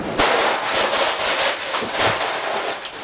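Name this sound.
plastic bag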